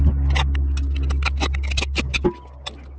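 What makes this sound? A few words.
metal file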